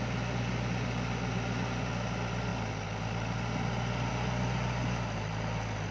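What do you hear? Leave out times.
Diesel engine of a Tata TH86 backhoe loader working under load while its front bucket pushes gravel.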